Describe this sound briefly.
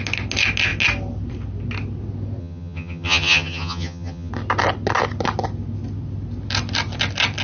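Fingernails picking and scratching at a small craft piece held in the hands: a run of quick, sharp clicks and scratches in several short bursts with brief pauses between.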